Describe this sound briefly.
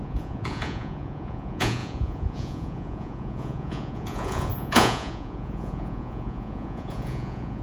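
Parts of a Ricoh MP C306 copier being handled during disassembly: scattered clicks and knocks of plastic and metal parts.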